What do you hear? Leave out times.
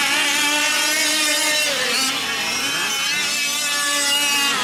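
Several 5th-scale gas RC off-road trucks racing, their small two-stroke engines overlapping as they rev up and drop off again and again.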